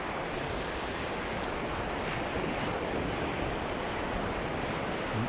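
Ocean surf washing in at the shoreline: a steady rush of small breaking waves and foam, with wind rumbling on the microphone underneath.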